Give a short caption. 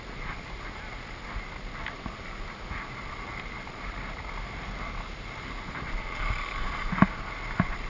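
Skis hissing and scraping over firm groomed snow during a steady descent, with a few sharp clicks along the way.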